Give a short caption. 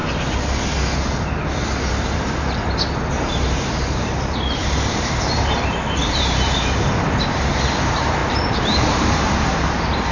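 Steady room hiss and low hum with small birds chirping faintly outside.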